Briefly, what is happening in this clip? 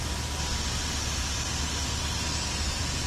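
A steady low mechanical rumble with a constant high-pitched hum over a hiss, unchanging throughout.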